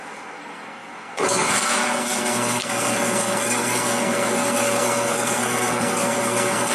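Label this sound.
band saw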